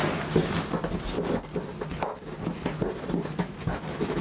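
Wooden rolling pin rolling thin circles of khinkali dough on a wooden table, with irregular light knocks and rubbing.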